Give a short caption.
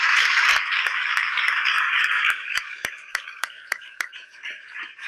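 Audience applauding.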